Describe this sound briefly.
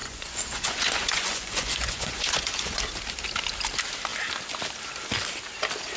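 Soldiers' kit being handled: canvas and webbing rustling, with scattered small clicks and knocks of buckles, clips and gear.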